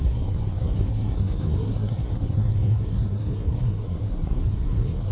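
Steady low rumble of a car driving at speed, heard inside the cabin: tyre and engine noise.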